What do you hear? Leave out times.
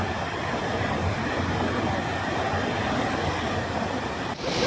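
River water rushing over rocks, a steady noise.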